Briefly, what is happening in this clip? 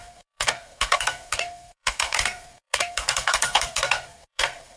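Computer keyboard typing: quick flurries of sharp key clicks broken by short pauses, as a line of code is typed out.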